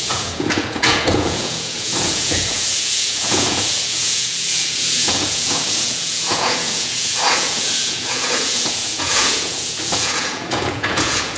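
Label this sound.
plaster scraping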